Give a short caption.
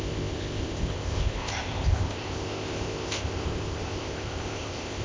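Steady low rumble of a moving steam-hauled passenger carriage heard from inside, wheels running on the rails.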